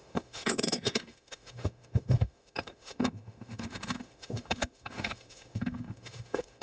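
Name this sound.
wood lathe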